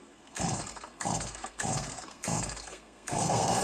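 Stihl MS170 chainsaw's small two-stroke engine being pull-started: four short cranks of the starter cord about two-thirds of a second apart, then it catches near the end and runs with a wavering pitch.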